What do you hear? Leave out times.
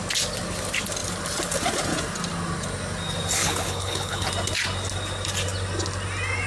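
Domestic pigeons cooing, with wing flaps. Scattered sharp clicks are heard over a steady low hum.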